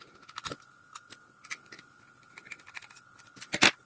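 Small plastic and metal parts of a disassembled Wahl Cordless Senior clipper being handled, giving a scatter of light clicks and taps, with a slightly louder clatter near the end.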